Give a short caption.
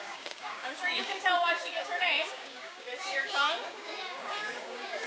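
Overlapping voices of a group of children chattering and speaking over one another.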